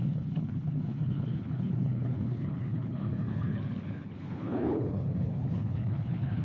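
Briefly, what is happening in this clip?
Four General Electric TF39 turbofan engines of a Lockheed C-5A Galaxy on the runway: a steady low rumble with high whines.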